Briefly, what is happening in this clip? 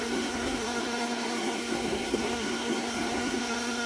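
Electric mixer running with a steady motor hum, beating eggs while sugar is added a little at a time for a fatless sponge.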